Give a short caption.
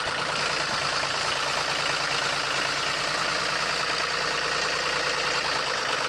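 1994 John Deere 5200 tractor's three-cylinder diesel engine running as the tractor is driven.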